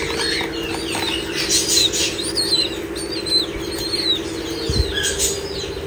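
Small parrots calling: many short, high chirps and squeaks, over a steady low hum. A single low knock about five seconds in.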